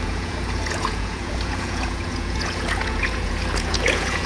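Steady rush of shallow river water over a low rumble, with a few faint splashes and ticks late on as a cast net is hauled in by its rope.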